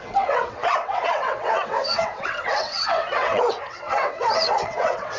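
A pack of shelter dogs barking, yipping and whining all at once in excited greeting. The calls overlap continuously, with a few high-pitched whines breaking through.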